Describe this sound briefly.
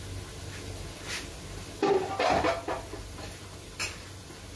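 Pan lid clanking against a cooking pan.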